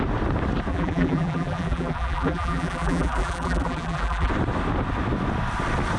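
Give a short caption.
Wind rushing hard over the microphone of a road bike at racing speed, with a steady high hum running underneath.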